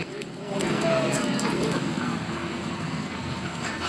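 A dog whimpering a few short times.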